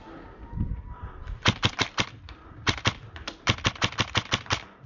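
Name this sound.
airsoft gun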